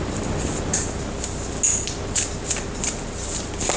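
Tarot cards being handled: a few short, light flicks and slides as cards are drawn from the deck and laid down on a wooden table.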